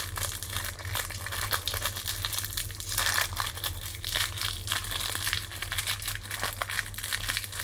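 Thin clear plastic bag crinkling and rustling irregularly as it is handled and a deck of cards is pulled out of it, with a sharper crackle near the end.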